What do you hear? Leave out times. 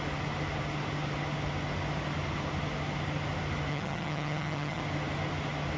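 Steady cockpit noise of a jet airliner cruising at about 40,000 feet: an even rush of air with a low hum and a faint high whine, unchanging throughout.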